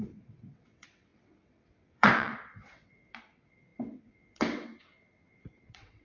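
Handling noise from a mobile phone over a tabletop: two sharp knocks with short fading tails, about two and four seconds in, among lighter clicks and taps.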